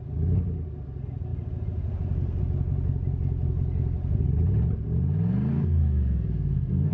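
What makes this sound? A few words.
truck engine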